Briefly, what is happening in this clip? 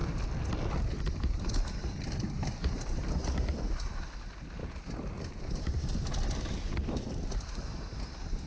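Wind buffeting a helmet camera's microphone while a downhill mountain bike runs fast over a rough dirt trail, its tyres crunching on gravel and the bike rattling and knocking over bumps.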